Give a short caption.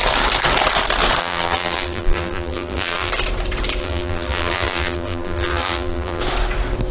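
Clear plastic packaging bag crinkling as it is pulled off an inflatable tube.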